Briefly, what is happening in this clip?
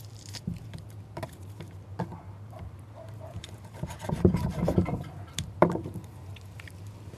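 Food preparation by hand: scattered light knocks and clicks of utensils and ingredients being handled.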